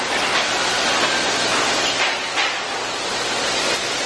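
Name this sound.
hammer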